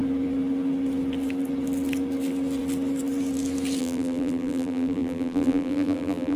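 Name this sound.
machine hum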